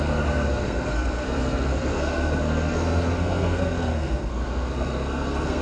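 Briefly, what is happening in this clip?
Off-road vehicle's engine running under way at speed, its note climbing and dropping a few times.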